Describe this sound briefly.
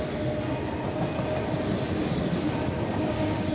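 Freight train of autorack cars rolling past close by: a steady rumble of steel wheels on the rail with a constant hum and a few light clicks from the wheels over the joints.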